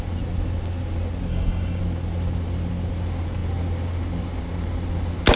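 Steady low rumble, with a single sharp crack about five and a half seconds in that rings briefly.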